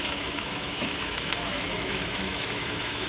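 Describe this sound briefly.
Spice-marinated chicken legs sizzling steadily in hot oil in a nonstick frying pan, with a few faint clicks of metal tongs as the pieces are turned over.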